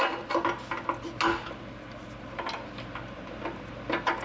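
Metal clinks and knocks as a metal tube is worked into a motorcycle's frame and swing arm as a stand-in for the rear shock. It comes as a run of irregular light clicks, with louder knocks about a second in and again near the end.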